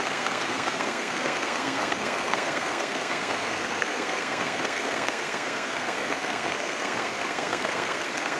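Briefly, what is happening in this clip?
Heavy rain falling steadily, an even hiss.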